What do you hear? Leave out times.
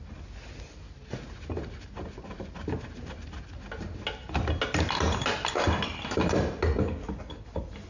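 Metal parts and tools clinking and clattering as a Peugeot Vivacity 3 scooter engine's crankcase and crankshaft are handled on the bench.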